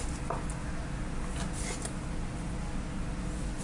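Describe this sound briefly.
Long slicing knife cutting sashimi slices from a tuna loin.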